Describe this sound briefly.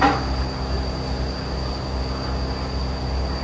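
Steady high-pitched insect trilling that runs unbroken.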